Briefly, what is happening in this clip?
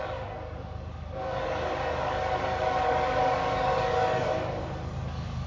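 Approaching CN freight train's diesel locomotives blowing their air horn in several blasts.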